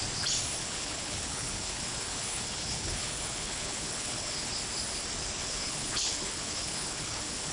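Insect chorus of crickets and cicadas: a steady high-pitched ring with a pulsing high trill repeating about once a second, over a low hiss of light wind. Two short, sharp chirps stand out, one just after the start and one about six seconds in.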